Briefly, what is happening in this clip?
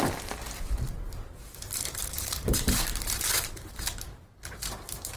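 Trading-card box and packs being handled.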